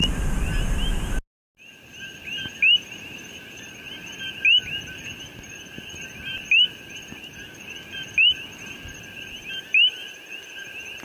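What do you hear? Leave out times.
Night chorus of coqui frogs: a steady bed of high calls.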